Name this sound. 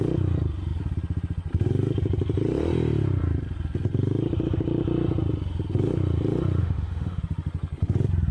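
motorcycle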